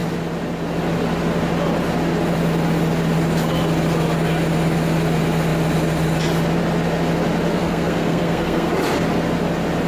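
Bobcat compact track loader's diesel engine running steadily while it lifts a pickup bed off the truck on chains. A few knocks of metal come through, the loudest about eight and a half seconds in.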